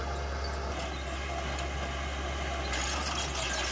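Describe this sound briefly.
Mini crawler bulldozer at work: its engine running steadily with a loud squeal from the crawler tracks.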